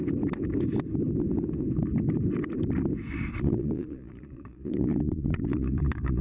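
Wind buffeting the microphone of a handheld action camera during a paraglider flight: a loud, low rumble full of rapid clicks and rattles, easing off briefly about four and a half seconds in.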